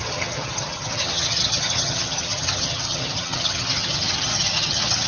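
Steamed momos sizzling in an oiled frying pan on the stove, a steady crackling hiss over a constant low hum.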